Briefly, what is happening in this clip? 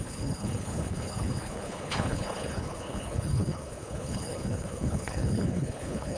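Malaysia Airlines Boeing 737-800's CFM56-7B jet engines running as the airliner taxis past.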